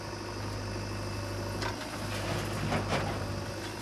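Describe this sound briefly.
JCB 3DX backhoe loader's diesel engine running as the backhoe digs and loads soil.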